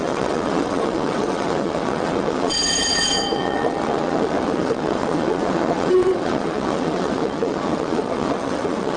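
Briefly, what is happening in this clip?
Cab noise of Class 87 electric locomotive 87033 running at speed: a steady rumble of wheels on rail with rushing air.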